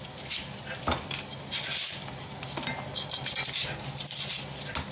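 A knife scraping and cutting at the skin of a piece of fruit held close to the microphone: irregular short scrapes and clicks, coming thicker in the last second, over a low steady hum.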